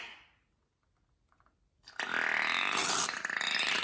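Slime squeezed out through the cut neck of a long rubber balloon, with air forcing through it in a loud buzzing sputter that lasts about two seconds in the second half. At the very start, a short sharp snip as the balloon's tip is cut, fading within half a second.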